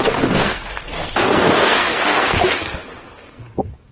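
Pool water splashing and sloshing in two rushing bursts over about three seconds, then dying away.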